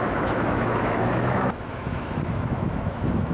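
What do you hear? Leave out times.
Street traffic noise with a steady low engine hum.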